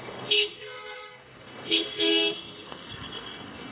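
Car horn honking three short toots, the third a little longer than the first two, over steady street traffic noise.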